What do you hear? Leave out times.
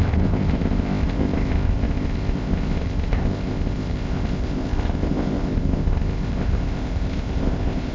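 Tram running along open track: a loud, steady rumble of wheels on rails.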